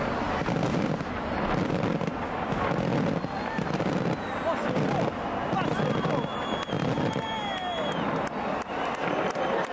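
A large fireworks display bursting and crackling over a big crowd, whose voices run underneath. Sharp cracks come thick and fast in the last few seconds.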